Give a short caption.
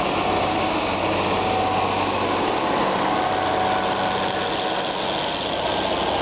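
Diesel engines of farm tractors running hard while towing a loaded semi-trailer truck out of mud, a steady engine drone broken by several brief cuts.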